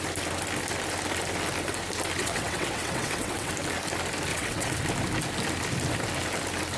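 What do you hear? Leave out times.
Steady rain falling: an even hiss dotted with the fine ticks of drops.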